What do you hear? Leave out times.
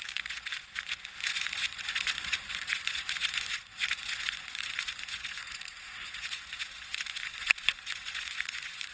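Skis hissing and scraping over fresh snow during a downhill run, heard from a helmet-mounted camera with wind buffeting its microphone as a low rumble.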